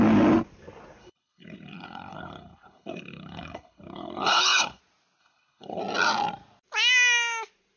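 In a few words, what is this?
animals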